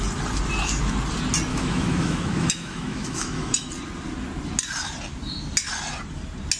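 A slotted metal ladle stirring thick gravy in a metal kadai, scraping through the sauce and clinking against the pan about once a second. A low steady rumble underneath stops about two and a half seconds in.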